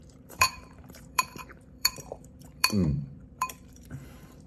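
Cutlery clinking against a dish, five short ringing clinks about three quarters of a second apart, with a short falling vocal sound from the eater about two and a half seconds in.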